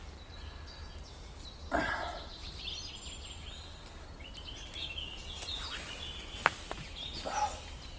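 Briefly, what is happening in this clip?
Birds chirping in woodland, with scattered knocks and rustles from a tarp shelter and its wooden pole being taken down.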